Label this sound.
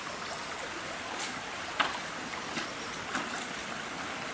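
stream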